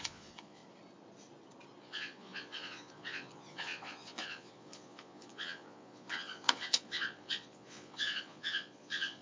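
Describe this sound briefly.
A dog barking repeatedly in short calls.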